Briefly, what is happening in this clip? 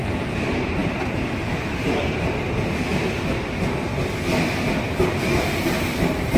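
Train of old passenger coaches rolling slowly along the track, the wheels clacking over rail joints.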